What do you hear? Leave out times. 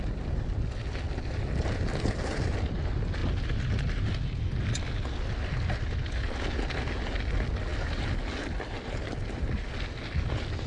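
Wind buffeting an action camera's microphone over the rush of mountain-bike tyres rolling on a dirt singletrack, a steady low rumble with small clicks and knocks from the bike.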